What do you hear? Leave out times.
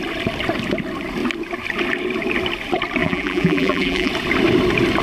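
Muffled underwater noise picked up by a camera held below the surface while snorkeling: water gurgling and sloshing against the camera.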